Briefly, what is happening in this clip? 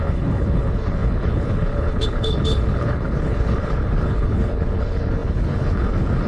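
Motorcycle riding at road speed in traffic, a steady engine hum under heavy wind noise on the microphone.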